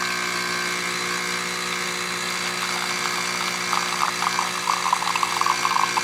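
Jura automatic coffee machine running its pump with a steady buzz as it dispenses coffee from both spouts into a mug. From about two and a half seconds in, irregular crackling and spluttering joins the buzz.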